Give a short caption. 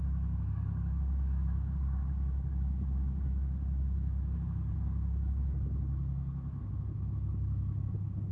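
Engine running steadily with a deep low hum.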